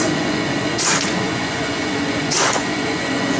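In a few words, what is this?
paintball marker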